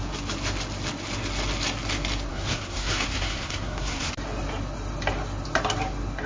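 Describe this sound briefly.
Metal spoon stirring seasoning into water in a saucepan, with many light clinks and scrapes against the pot.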